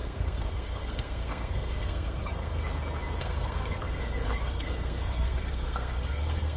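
A herd of goats walking on a dirt road: scattered hoof clicks on the gravel over the steady low rumble of a car's engine running.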